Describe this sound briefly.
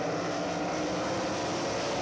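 Several USAC Silver Crown open-wheel race cars running laps on a dirt oval. Their engines overlap and rise and fall in pitch as the cars go around the track.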